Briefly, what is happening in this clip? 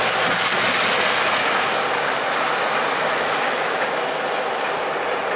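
Freight train wagons rolling away on the rails: a steady rush of wheel noise that slowly fades as the last cars recede around a curve.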